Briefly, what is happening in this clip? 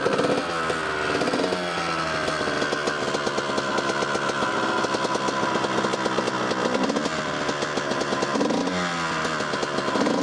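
Kawasaki dirt bike engine idling and being revved with twists of the throttle: repeated short revs that rise and fall in pitch.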